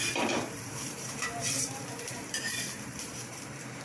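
A spatula scraping across a flat tawa as a fried egg-and-cabbage patty is lifted off it, in three short strokes, the loudest about half a second in, over a light sizzle of frying.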